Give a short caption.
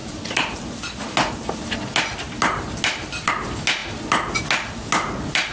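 Hand forging: hammers striking red-hot steel on an anvil, blow after blow in a steady rhythm.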